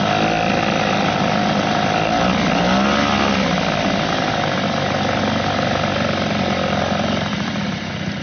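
Tohatsu 5 hp single-cylinder two-stroke outboard running in gear with its propeller churning a bin of water, on its initial run-in after head work that raised compression to just over 140 psi. The revs rise and fall back about two to three seconds in, and dip briefly near the end before picking up again.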